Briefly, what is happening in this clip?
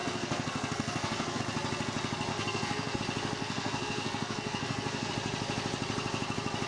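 Quincy QR-325 two-stage reciprocating air compressor switching on and running steadily, its pump chugging with a fast, even beat as it builds tank pressure.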